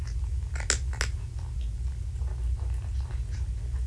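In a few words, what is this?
hum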